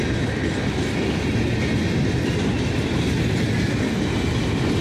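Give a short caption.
Freight train cars rolling past at close range: a continuous rumble of steel wheels on rail with clickety-clack over the rail joints. It grows gradually louder as the train speeds up.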